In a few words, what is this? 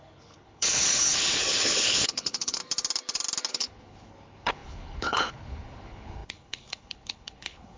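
metal parts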